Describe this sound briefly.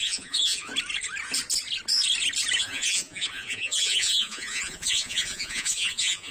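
A flock of budgerigars chattering: many birds calling at once in a continuous stream of short, high chirps and warbles.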